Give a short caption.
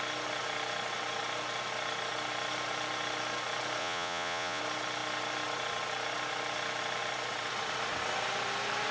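2003 Toyota Camry's 2.4-litre four-cylinder (2AZ-FE) engine idling with a pretty loud mechanical noise.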